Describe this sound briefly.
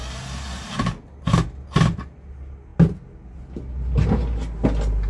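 Screwdriver work fastening a wire terminal to an electric pressure cooker's heating element.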